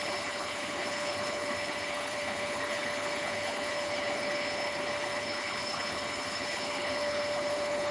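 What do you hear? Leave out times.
Vax Platinum Power Max vacuum cleaner running steadily: a continuous rush of air with a steady mid-pitched whine from the motor.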